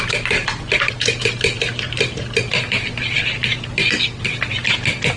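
Metal fork whisking beaten egg in a ceramic bowl, the tines clicking quickly and unevenly against the bowl.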